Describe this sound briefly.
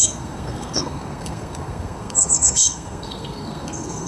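Small birds calling.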